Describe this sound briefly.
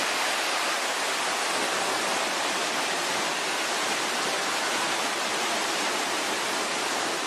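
Waterfall pouring down a rock face: a steady rush of falling water.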